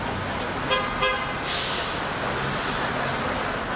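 Steady rumble of curbside traffic, with a vehicle horn giving two short toots about a second in and a brief hiss shortly after.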